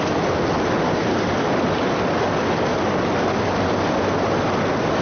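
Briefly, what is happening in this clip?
Fast river current rushing steadily through choppy rapids below a dam, a loud continuous wash of water close to the microphone.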